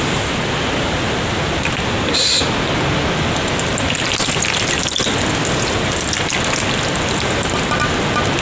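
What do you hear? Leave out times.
Mostly near silence, with faint sounds of mustard oil being poured from a metal pan onto spice-coated carrot and lemon pieces.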